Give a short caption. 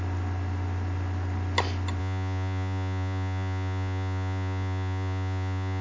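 A steady low hum throughout, with a few faint clicks of a spoon against a bowl as food is scooped.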